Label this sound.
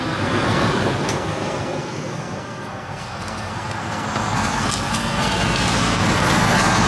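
diesel locomotive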